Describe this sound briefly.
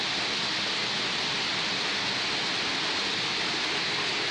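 Hydraulic power unit of a Y81-series scrap metal baling press running: the electric motor and pump give a loud, even, hiss-like noise with no knocks or pauses.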